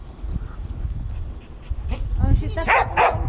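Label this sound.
dog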